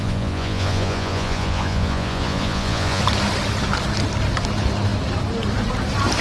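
A boat engine running steadily at a low hum, with waves washing on the shore and a louder surge of surf near the end.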